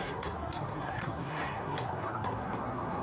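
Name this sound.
ratchet wrench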